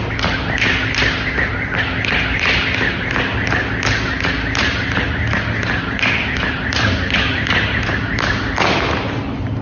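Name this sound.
jump rope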